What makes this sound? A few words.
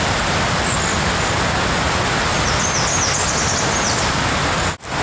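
bird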